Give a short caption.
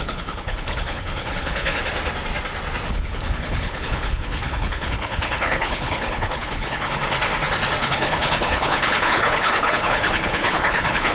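Nickel Plate 2-8-4 Berkshire steam locomotive No. 765 and its train running along the line.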